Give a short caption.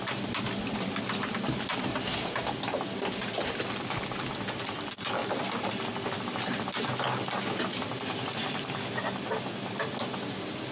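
Greyhound gnawing a raw meaty bone, its teeth making irregular cracks and crunches on the bone.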